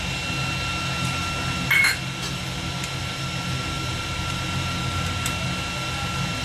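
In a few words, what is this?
electric motor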